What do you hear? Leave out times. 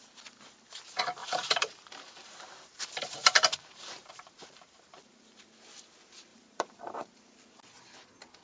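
Bench vise squeezing a ball bearing and gear onto a small steel gear shaft. Short bursts of metallic creaking and clicking come as the vise is tightened.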